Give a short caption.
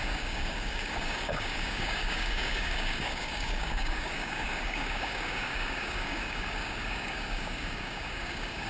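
Small rocky mountain stream, water running steadily over rocks in a shallow riffle.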